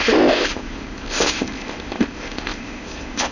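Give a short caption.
Close-miked mouth sounds of a person biting and chewing a burger: scattered wet clicks and smacks.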